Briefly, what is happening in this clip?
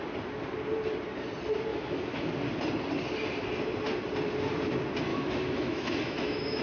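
Yellow electric multiple-unit train, Okayama depot set A03, approaching and passing close by. Its wheels click over rail joints and points, with short high squeals.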